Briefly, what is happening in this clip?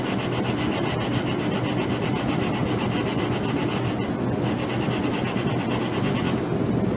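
A hand-held sanding block rubbing a thin balsa wood sheet in quick, short back-and-forth strokes to thin it down, giving a steady scratchy rasp. It stops briefly a few times.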